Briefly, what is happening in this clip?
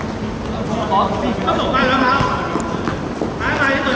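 Players shouting to each other during a seven-a-side football game, with scattered sharp thuds of the ball being kicked.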